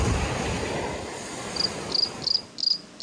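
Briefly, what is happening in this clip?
Cricket chirping.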